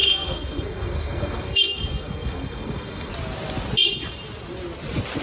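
Three short vehicle horn toots, about a second and a half to two seconds apart, over voices and traffic noise.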